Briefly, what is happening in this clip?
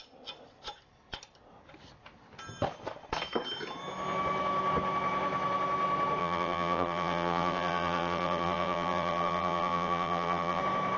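Scattered metal clicks and taps while a roughing end mill is fitted in a vertical milling machine's spindle.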